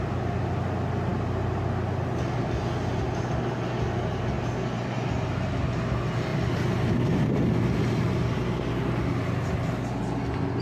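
A 1966 Admiral Royal 106 air conditioner running: its fan blowing steadily over a constant low hum. The sound swells briefly about seven seconds in, and there is a light click near the end.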